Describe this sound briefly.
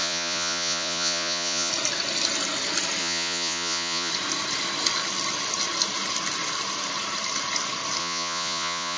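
Toilet tank's float-cup fill valve running, a steady hiss of water refilling the tank.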